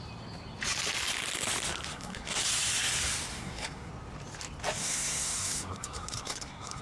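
Fiamma F45S awning being set up by hand: three bursts of scraping and rustling from its aluminium support legs, arm and fabric, with scattered small clicks and knocks.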